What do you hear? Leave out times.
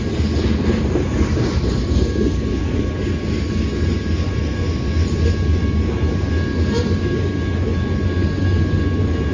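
A long freight train of covered hopper cars rolling steadily past, a continuous low rumble of wheels on rail with a steady high tone above it.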